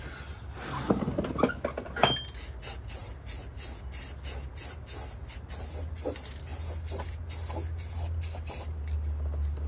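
Hand tools working on the truck's front suspension: a few knocks and a short squeak, then an even run of short rasping strokes, about three a second, over a steady low hum.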